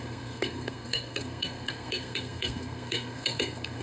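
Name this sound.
clicks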